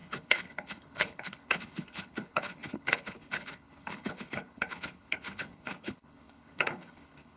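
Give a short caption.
Kitchen knife dicing an onion on a wooden cutting board.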